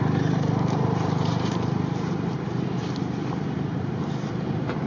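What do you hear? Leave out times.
A motor vehicle's engine passing.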